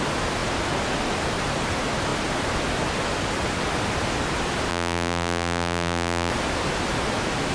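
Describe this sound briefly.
Television static: a steady, even hiss that holds without a break.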